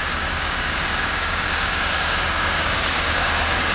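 Car engine running steadily at low revs, with a low hum that grows slowly louder.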